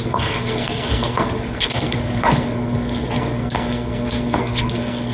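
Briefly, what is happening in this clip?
A dog playing at a cat: scattered quick clicks, taps and light metallic jingling from the dog's collar tags as it lunges and mouths at the cat, over a steady low hum.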